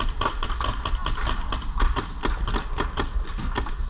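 Paintball markers firing: a steady string of sharp pops at several shots a second, irregularly spaced, quickening into a fast string right at the end.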